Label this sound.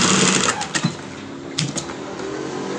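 sewing machine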